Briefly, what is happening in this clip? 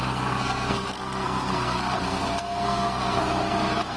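A BCS 749 walk-behind tractor's 13 hp Honda gas engine runs under load while its Berta 26-inch flail mower chops through dry cornstalks and cowpea vines. The steady engine drone is mixed with the crackle of stalks being shredded, and the sound dips briefly a few times.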